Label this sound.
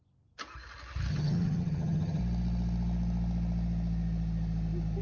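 car engine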